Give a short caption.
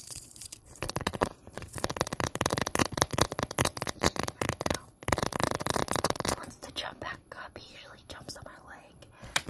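A kitten purring quietly and steadily close to the microphone.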